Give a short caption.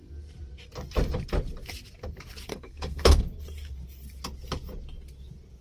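Scattered light clicks and knocks of hands handling the metal parts of an opened steering column.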